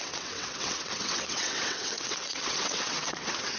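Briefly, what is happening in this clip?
A hand rummaging through popcorn in a cardboard bucket: a steady crinkling rustle of kernels, with sharper crackles and clicks scattered through it.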